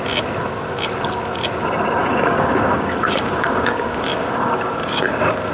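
European badger eating chips: faint, irregular wet chewing and crunching clicks, a few sharper ones in the middle and one near the end.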